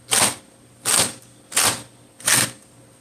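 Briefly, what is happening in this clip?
Kitchen knife chopping spring onion on a wooden cutting board.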